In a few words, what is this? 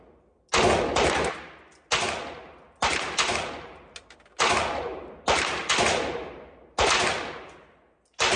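pistol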